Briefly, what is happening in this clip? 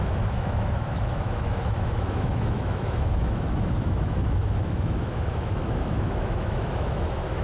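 Trail motorcycle engine running steadily at road speed with wind noise on the microphone.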